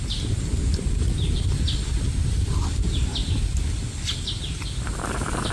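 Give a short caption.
Wood cooking fire crackling under a wok of fish and chili broth that is bubbling on the boil.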